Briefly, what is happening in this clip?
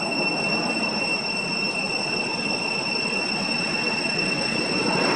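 Cicadas droning steadily at one high pitch over a dense hiss.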